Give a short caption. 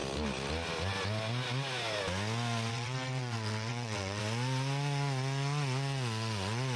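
Stihl MS 180 two-stroke chainsaw cutting through a log, its engine note wavering as the chain bites.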